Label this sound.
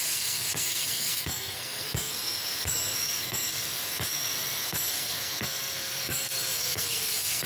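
hammer on anvil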